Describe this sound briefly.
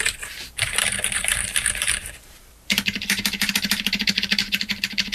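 Fast typing on a modded CIY Tester68 keyboard fitted with stock Haimu X Geonworks Red silent linear switches, damped by a silicone plate dampener and bottom foam. The keystrokes come in a dense run.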